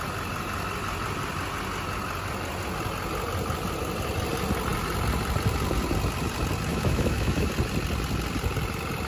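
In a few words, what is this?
truck engine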